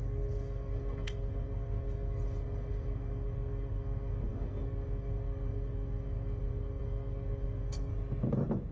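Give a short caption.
Truck engine and hydraulic pump running steadily at raised revs to drive the loader crane, a constant pitched hum.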